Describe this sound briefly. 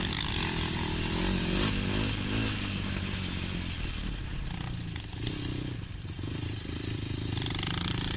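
Yamaha YFZ450 quad's single-cylinder four-stroke engine running under load on a trail ride, the revs rising and falling with the throttle throughout.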